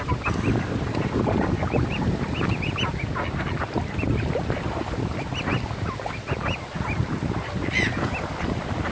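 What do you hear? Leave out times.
Waterfowl calling: mallard ducks quacking and mute swans calling, with a few brief sharper calls, over a steady low background noise.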